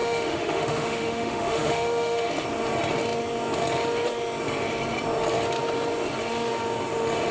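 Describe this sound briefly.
Hand-held immersion blender running steadily in a stainless steel pot, a constant motor whine.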